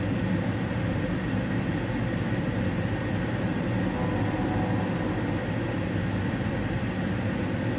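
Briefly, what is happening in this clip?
Steady rumble of a moving Amtrak passenger train heard from inside its Superdome lounge car: wheels on rail and the car's running noise, with a steady low hum.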